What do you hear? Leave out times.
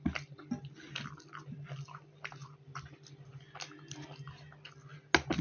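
Close-up chewing of rice and curry eaten by hand: soft, wet mouth clicks and smacks throughout.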